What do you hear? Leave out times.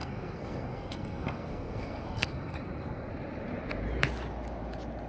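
Tennis balls being hit with rackets and bouncing on a hard court, heard as a few sharp, widely spaced pops.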